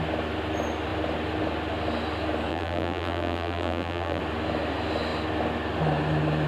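Steady background noise: an even hiss over a constant low electrical hum. A steady low tone joins about six seconds in.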